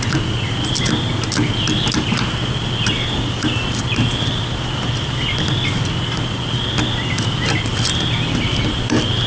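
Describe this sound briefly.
Hook pick and tension wrench working the pin tumblers of an Asec six-pin lock cylinder: faint, irregular metallic clicks and ticks as the pins are lifted and set, a few sharper clicks among them.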